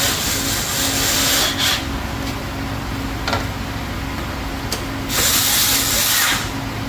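Plastic truck door trim panel rubbing as it is handled, then a cordless drill-driver briefly running its screws snug, loudest shortly before the end.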